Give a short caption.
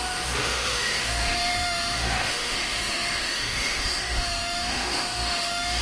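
Align T-Rex 700N nitro RC helicopter's two-stroke glow engine and rotor running in flight, the pitch wavering up and down as it flies 3D manoeuvres.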